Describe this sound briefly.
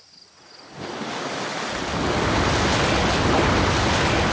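Crickets chirring steadily in a fine, fast pulse.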